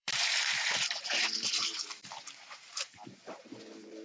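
Rustling and handling noise, loud for about the first two seconds and then dying down to softer, scattered rustles.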